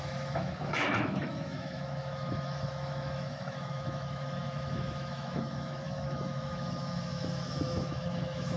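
Heavy diesel engines of a Hitachi 200 excavator and a Caterpillar D6G bulldozer running steadily together under load, with a steady hydraulic whine from the excavator. A loud, brief metallic clatter comes about a second in, and a few lighter knocks follow.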